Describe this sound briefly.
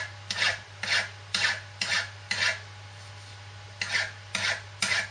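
Hand file rasping across the hardened steel of a Lister D crankshaft held in a vise, taking off burrs.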